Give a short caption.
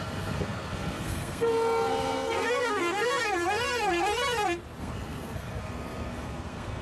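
Bus engine and road noise running loud inside the bus cabin at speed.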